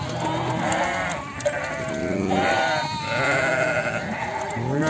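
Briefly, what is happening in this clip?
A flock of sheep bleating, many calls overlapping.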